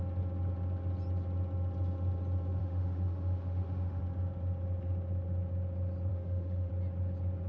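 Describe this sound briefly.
River cruise boat's engine running steadily under way: a loud, constant low hum with several steady higher tones over it.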